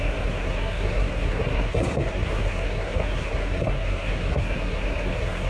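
Close-up eating sounds of fried chicken being chewed: a few short crunches and clicks, the loudest about two seconds in. Under them runs a steady low hum.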